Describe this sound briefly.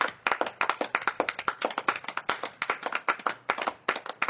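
A small group of people clapping their hands together in a fast, steady stream of claps.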